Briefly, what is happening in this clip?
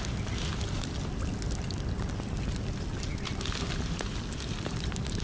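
Wood fire burning steadily, with a low rumble of flames and frequent sharp pops and crackles scattered throughout.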